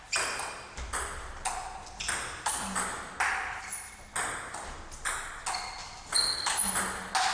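Table tennis rally with a 40+ plastic ball: sharp clicks of the ball off the bats and the table, about two a second, steady throughout.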